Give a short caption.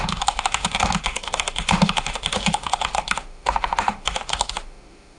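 Typing on a Durgod Fusion 65% mechanical keyboard with Cherry MX Red linear switches and PBT double-shot keycaps in a plastic case: fast, continuous runs of key clicks.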